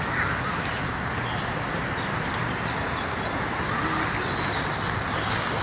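Short, high, thin calls in falling pairs from a small animal, three times about two and a half seconds apart, over a steady low background rumble.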